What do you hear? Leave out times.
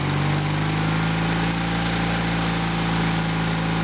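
Truck engine running steadily.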